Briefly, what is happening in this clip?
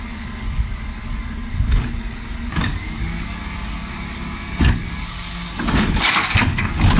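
Dennis Eagle Elite 6 refuse truck's diesel engine running, with the Terberg TA-DE rear bin lift working as it raises and tips wheelie bins, the bins knocking and clattering against the lift and hopper again and again.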